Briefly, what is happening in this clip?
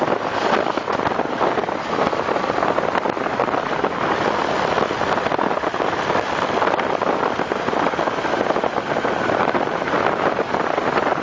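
Honda CB1300's inline-four engine heard from the rider's seat on the move.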